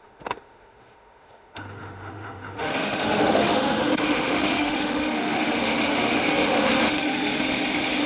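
Clarke bench drill press switched on about one and a half seconds in, its motor running steadily, then a Forstner bit boring into wood with a loud, continuous cutting noise; machine and cutting stop together at the very end.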